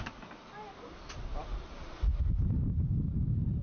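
Passenger stepping off a city bus at a stop: a knock at the start and a few short voices, then a loud low rumble for nearly two seconds from about halfway in.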